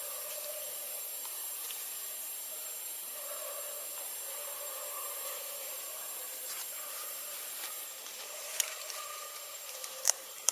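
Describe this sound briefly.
Steady high hiss of outdoor ambience with a faint wavering drone underneath.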